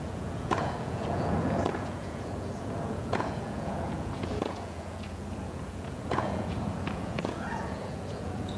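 Tennis ball being struck by rackets during a point, several sharp pops spaced a second or more apart, over a steady background murmur from the crowd.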